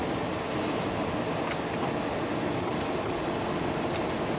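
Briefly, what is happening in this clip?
Steady rushing of strong wind around a car, heard from inside the cabin during a snowstorm.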